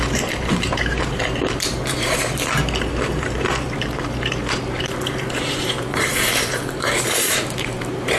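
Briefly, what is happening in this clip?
Close-miked biting and chewing of a crispy seasoned fried chicken drumstick: sharp crunches of the fried coating, several of them louder, scattered among softer chewing.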